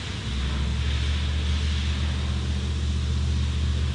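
A steady, low machine drone that starts about half a second in and then holds even.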